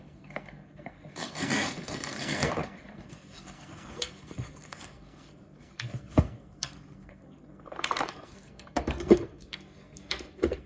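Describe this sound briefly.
Ice cubes dropped into a NutriBullet's plastic blender cup.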